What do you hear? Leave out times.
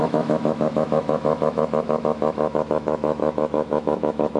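Mazda RX-3's rotary engine running at low revs as the car rolls slowly.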